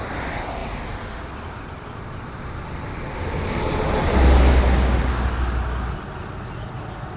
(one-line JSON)
{"title": "獅子鄉南迴公路, Shizi Township, Pingtung County - Beside the road", "date": "2018-03-28 05:42:00", "description": "Beside the road, Traffic sound, Bird call", "latitude": "22.21", "longitude": "120.73", "altitude": "67", "timezone": "Asia/Taipei"}